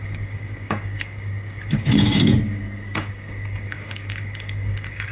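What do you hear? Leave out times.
Small clicks and taps of a tiny circuit board and metal header pins being handled on a cutting mat.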